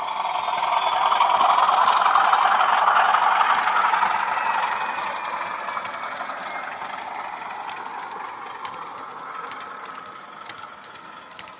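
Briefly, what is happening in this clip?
Class 37 diesel sound from a Coastal DCC 37/0 sound file, played through an EM1 speaker in the fuel tanks of a Bachmann OO-gauge Class 37 model: the English Electric engine running under power.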